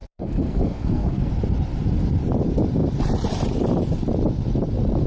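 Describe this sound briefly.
Wind buffeting the microphone.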